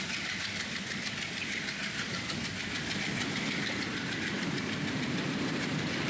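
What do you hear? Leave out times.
MLW diesel locomotive hauling a freight train.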